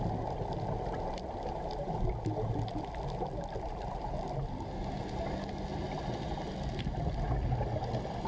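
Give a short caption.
Muffled underwater rushing and gurgling water noise.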